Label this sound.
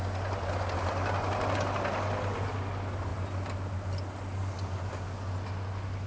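diesel engine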